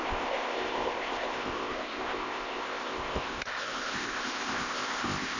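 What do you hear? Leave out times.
Shallow, rocky stream running over stones.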